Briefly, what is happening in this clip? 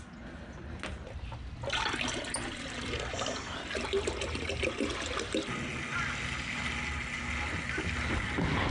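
Water splashing and trickling in a plastic bucket, broken by scattered sharp knocks of handling.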